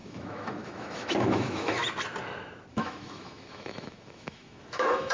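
Metal top cover of an electric heater being taken off: a sharp clank about a second in, light scraping and handling, and another clatter with a short ring about four and a half seconds in.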